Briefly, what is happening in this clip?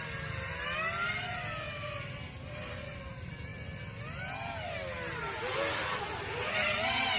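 Eachine Wizard X220 racing quadcopter in flight: its four 2205 2300KV brushless motors and propellers whine, the pitch rising and falling with the throttle.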